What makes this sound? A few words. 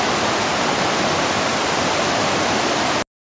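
waterfall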